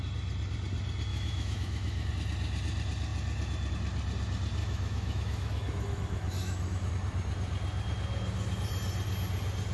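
Freight train passing close: a loud, steady low rumble, with a brief sharp high sound about six seconds in.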